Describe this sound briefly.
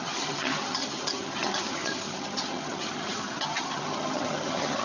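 Metal spatula scraping and clacking against a wok as minced meat and chopped long beans sizzle in oil, stirred repeatedly.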